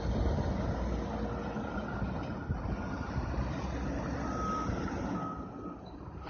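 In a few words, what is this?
backup alarm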